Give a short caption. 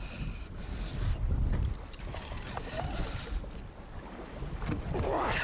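Wind buffeting the microphone in low, rumbling gusts over the wash of the sea against a boat's hull.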